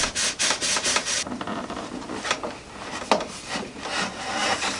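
Metal wing tube rubbing and scraping in the wooden centre wing box of a large model airplane as it is worked in and out, in quick repeated strokes, about five a second, that stop about one and a half seconds in. A few separate rubs and knocks follow as the wing is handled.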